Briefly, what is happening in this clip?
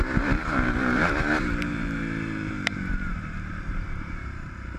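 Suzuki RM-Z250 motocross bike's single-cylinder four-stroke engine ridden hard on a dirt track, its pitch climbing as the throttle opens and falling back between, several times over. Heard onboard, close to the bike.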